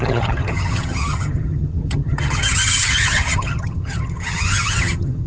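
Wind and rippling water around a kayak over a steady low hum, with two stretches of louder hiss and a faint click midway.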